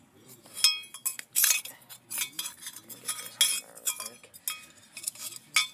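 Metal exhaust parts clinking and knocking together as they are handled: an irregular string of sharp metallic clinks, some ringing briefly.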